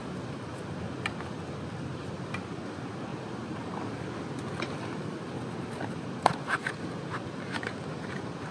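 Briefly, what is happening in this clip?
A hatchet knocking into an upright stick of firewood to split kindling.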